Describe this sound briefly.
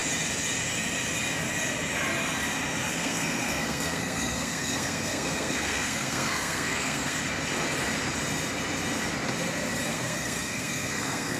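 JCB Loadall telehandler running under load while its boom lifts and extends, with a loud, steady high-pitched hiss over the engine.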